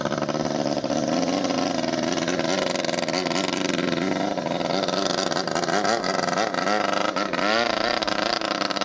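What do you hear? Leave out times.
Racing motorboat engine running hard.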